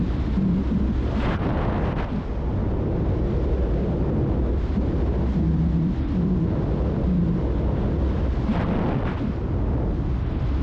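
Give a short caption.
Loud, steady rush of freefall wind buffeting the camera microphone, with a wavering low whistle.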